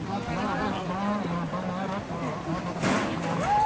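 Indistinct voices of onlookers talking, over a steady low hum. A short, sharp burst of noise comes about three seconds in.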